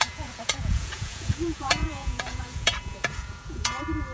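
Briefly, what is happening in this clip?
Metal spatula stirring snails in their shells in a stainless-steel wok: repeated sharp clanks and scrapes against the pan, many of them ringing, over the sizzle of frying.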